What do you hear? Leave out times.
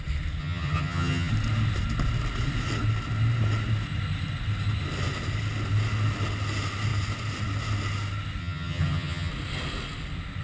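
Snowboard sliding and scraping over packed snow, with wind rushing over the action camera's microphone.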